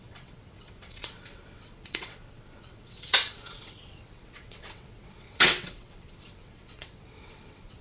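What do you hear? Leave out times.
Duct tape being pulled off the roll and torn.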